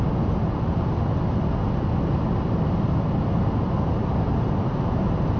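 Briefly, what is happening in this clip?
Steady cabin noise inside an Embraer ERJ-145 regional jet with its Rolls-Royce AE 3007 turbofans running: an even low rumble with faint steady whining tones above it.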